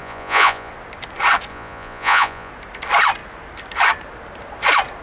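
Chainsaw file pushed through the cutting teeth of a saw chain in short, even strokes, about seven rasping scrapes a little under a second apart: the chain being sharpened by hand.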